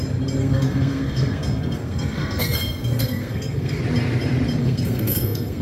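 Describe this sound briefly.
Freight wagons loaded with steel coils rolling steadily past on the rails.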